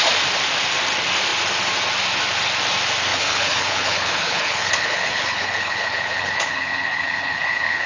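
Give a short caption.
Märklin model trains running on the layout's track.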